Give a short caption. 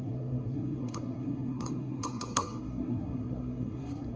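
Scattered clusters of small clicks and taps over a steady low hum.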